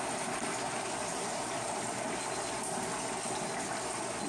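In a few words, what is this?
frying oil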